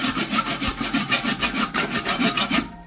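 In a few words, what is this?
hand saw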